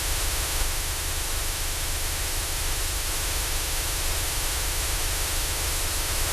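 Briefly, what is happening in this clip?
Loud steady hiss with a low hum beneath it.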